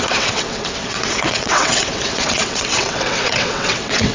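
2019-20 NBA Hoops basketball cards being flipped one at a time through a stack in the hands: soft card-on-card slides and rustling with irregular light clicks as each card is moved.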